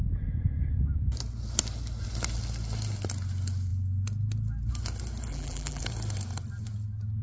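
A steady low engine hum, with scattered crackles and clicks over it from about one and a half seconds in.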